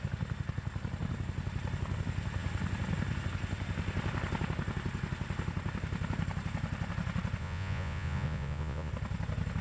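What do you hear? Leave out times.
CH-47F Chinook tandem-rotor helicopter hovering low: the steady, rapid thudding chop of its two three-bladed rotors over the running of its twin turboshaft engines.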